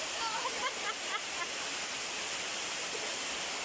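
Heavy rain falling in a steady, even hiss on a flooded road.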